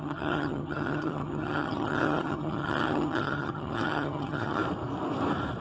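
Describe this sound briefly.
Wind rushing over the microphone on a moving bicycle, with a steady low hum underneath.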